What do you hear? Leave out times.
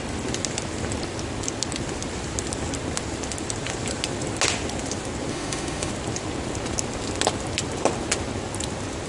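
Log bonfire burning: the wood crackles with sharp, irregular pops, several of them loud, over a steady faint hiss.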